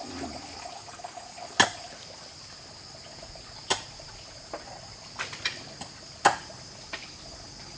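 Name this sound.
kitchen work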